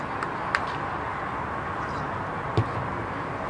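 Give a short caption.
Rugby pitch ambience.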